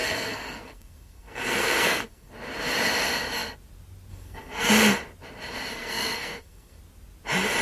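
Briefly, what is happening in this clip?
A person breathing heavily.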